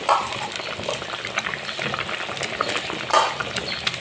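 Papaya-and-potato curry bubbling at a steady boil in a metal kadai, with two sharp clicks, one just after the start and a louder one about three seconds later, as fried lentil fritters are dropped into the gravy.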